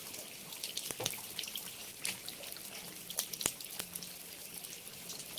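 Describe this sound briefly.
Steady rain falling on a muddy dirt road and its puddles: an even hiss dotted with drip ticks.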